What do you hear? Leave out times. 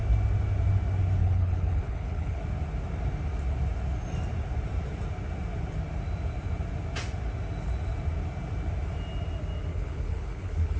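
Double-decker bus heard from inside on the upper deck: a steady low rumble of engine and road that swells and eases several times.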